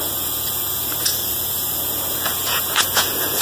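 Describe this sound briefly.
Low steady hum with a few short sharp clicks.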